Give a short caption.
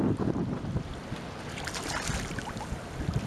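Wind buffeting the microphone over rushing river water, with irregular splashes from a hooked smallmouth bass being played in at the water's edge.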